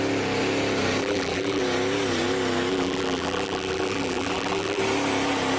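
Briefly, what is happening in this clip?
Diesel pulling truck's engine held at high revs on the line.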